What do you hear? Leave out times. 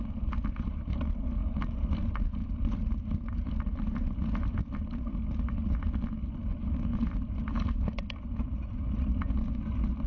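Mountain bike being ridden over a rough dirt trail: a steady low rumble of wind on the microphone and tyres on dirt, with scattered small clicks and rattles from the bike.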